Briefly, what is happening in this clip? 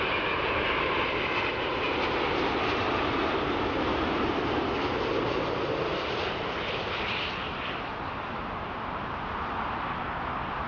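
Large jet airliner's engines on final approach, a loud steady jet noise with whining tones that sweep down in pitch as it passes.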